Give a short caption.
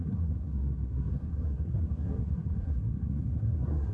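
Several Can-Am ATV engines running close by, with a steady low rumble, a few short revs and occasional clatter.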